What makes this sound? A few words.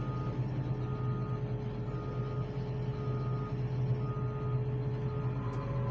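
reversing alarm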